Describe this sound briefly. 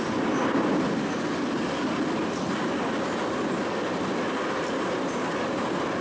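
An Ezh3 metro car running along the line, heard from inside the car: a steady rumble of wheels on rail with a faint steady hum.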